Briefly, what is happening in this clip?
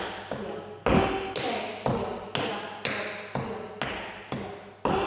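Tap shoes' metal taps striking a wooden floor in quick, rhythmic tap-dance patterns.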